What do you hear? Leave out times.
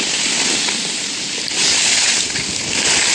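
Snow hissing and scraping under sliding edges on a ski slope.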